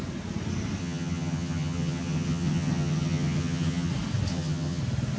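A motor vehicle's engine running, with a steady low hum that swells in the middle and eases off again.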